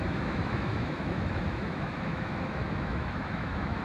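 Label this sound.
ocean waves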